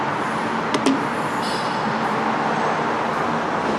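Two sharp clicks about a second in, from an elevator call button being pressed, over a steady rumble of parking-garage background noise with a low hum.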